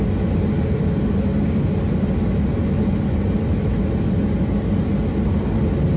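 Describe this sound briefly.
Airliner cabin noise of the jet engines.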